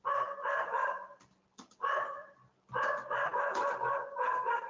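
Dogs barking in loud bursts, three times, the last run longer: a neighbour's dog and street dogs barking at each other.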